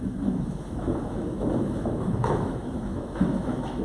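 A congregation sitting down: chairs shifting and a room of people rustling and shuffling, with one sharp knock just past halfway.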